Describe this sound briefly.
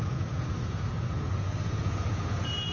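City road traffic: a steady rumble of engines and tyres from passing cars, scooters and buses.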